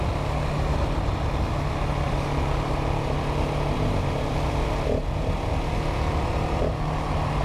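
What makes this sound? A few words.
motorcycle engine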